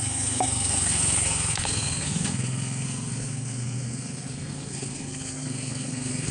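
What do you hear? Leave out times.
Motorcycle engine running low and steady at slow speed.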